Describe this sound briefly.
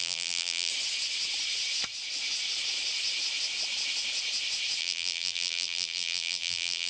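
Chorus of cicadas buzzing steadily from the summer riverbank vegetation, a high dense drone with a fast pulsing texture.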